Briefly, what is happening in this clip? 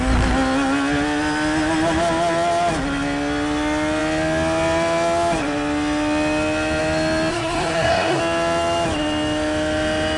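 Radical SR3 RSX's 1340 cc Suzuki Hayabusa-based four-cylinder engine at full throttle, heard from the cockpit, pulling up through the gears with a sudden drop in pitch at each upshift.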